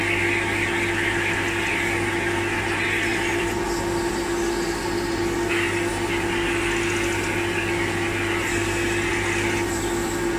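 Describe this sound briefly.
Scattered knocks and clicks as the sheet-metal case is handled.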